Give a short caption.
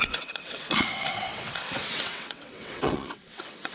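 Irregular metallic clinks, knocks and rustling of hands and tools working on a car's underside.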